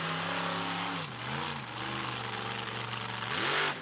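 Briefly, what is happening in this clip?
Supercharged, alcohol-fuelled big-block Chevy V8 of a mega mud truck revving hard under throttle.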